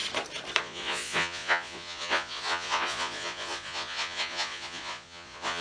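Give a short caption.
Scissors snipping through a sheet of paper in short, irregular cuts, with the paper rustling as it is turned.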